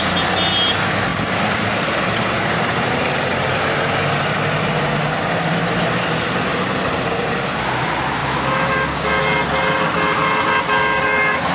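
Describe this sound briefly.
A column of Trabant cars driving past one after another, their two-stroke engines running.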